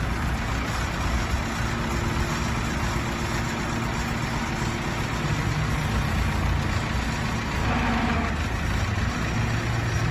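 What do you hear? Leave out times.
Allis-Chalmers 175 tractor's engine running at a steady idle while its front loader is lowered.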